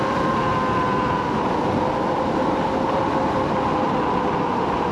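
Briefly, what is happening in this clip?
Kaabo Wolf King GT electric scooter's hub motors whining steadily at cruising speed, with wind and road noise.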